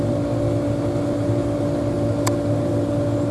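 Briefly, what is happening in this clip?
Steady mechanical drone of a running motor, made of several held tones.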